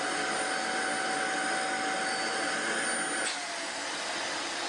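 Small corded electric pump running on the valve of a vacuum storage bag, sucking the air out: a steady whirr with a high whine. About three and a half seconds in there is a click and the whine drops a little in pitch.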